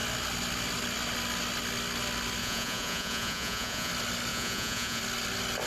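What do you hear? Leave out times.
Small desktop five-axis CNC milling machine rough-machining a turbine: the spindle runs steadily as the cutter works the part, while the axis motors hum in faint steady tones that shift as the axes move.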